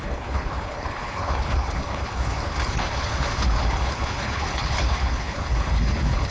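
A 1200-series diesel railcar approaching in the distance, its engine and wheels a low rumble that grows a little louder.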